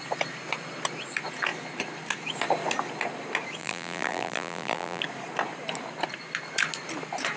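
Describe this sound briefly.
Outdoor garden ambience.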